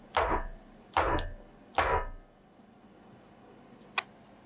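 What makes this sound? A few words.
pouring water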